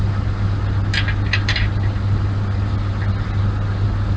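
Steady low electrical hum of laboratory equipment, with a few light clicks about a second in as the lid fittings on top of the bioreactor vessel are handled.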